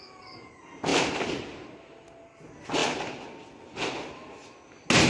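Firecrackers going off: four sharp bangs about a second or two apart, each followed by a short echoing tail, the last the loudest.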